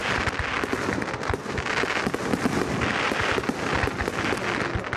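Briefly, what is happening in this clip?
Fireworks display: a dense, continuous run of bangs and crackling.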